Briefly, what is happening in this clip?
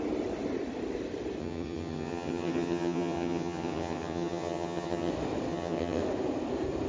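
An electric freight train, ET22 locomotive hauling a long rake of open coal wagons, approaching and passing close by.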